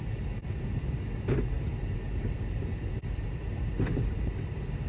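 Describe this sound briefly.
Road and engine noise heard inside the cabin of a moving 2014 Jeep Compass: a steady low rumble.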